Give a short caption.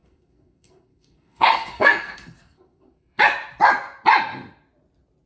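Siberian husky puppy barking in short, sharp yaps at the older husky that has taken its toy.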